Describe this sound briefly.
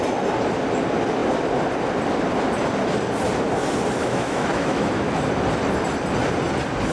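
Vintage 1930s R1–R9 subway cars running, heard from inside a car: a steady, loud rumble of steel wheels on the rails with light clicking over the rail joints.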